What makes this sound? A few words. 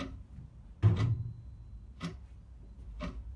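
clock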